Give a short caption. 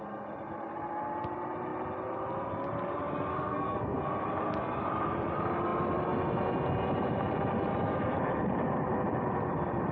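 Electric dirt bike under way.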